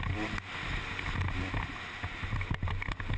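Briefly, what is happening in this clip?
KTM 250 SX two-stroke motocross engine being ridden hard, its pitch climbing and dropping as the throttle is opened and shut through corners and straights, with wind buffeting the microphone and the jolts of the bike over the bumps.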